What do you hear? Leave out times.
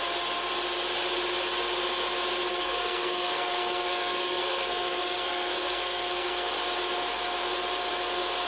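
DeWalt benchtop thickness planer running, its motor whine and cutterhead noise steady while the boards are fed through.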